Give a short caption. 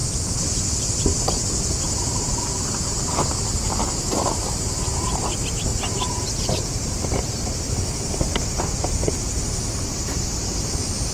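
A steady, high-pitched chorus of insects that keeps up throughout, with a few faint scattered clicks.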